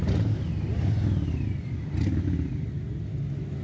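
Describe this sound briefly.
Many motorcycle engines running together as a slow procession of bikes passes close by, a steady low rumble with riders blipping their throttles now and then.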